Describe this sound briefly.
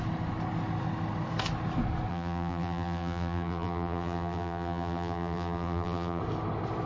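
John Deere 6155R tractor's six-cylinder diesel running steadily at idle, with a few knocks and clicks from the baler's cover and net wrap being handled.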